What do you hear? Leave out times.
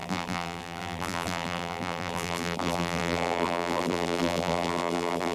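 A 381 series limited express electric train runs past close by, its wheels clattering in a rhythm over the rail joints.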